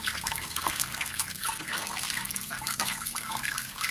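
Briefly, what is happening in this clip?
Tap water pouring into a tub of sliced potatoes, with splashing as gloved hands stir and scoop the slices with a plastic basket.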